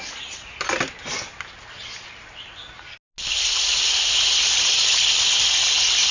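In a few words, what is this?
rooster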